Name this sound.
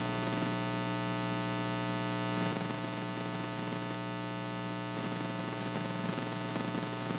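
electrical hum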